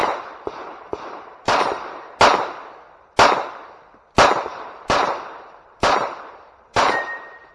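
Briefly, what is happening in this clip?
9mm Glock 17 pistol firing a timed stage.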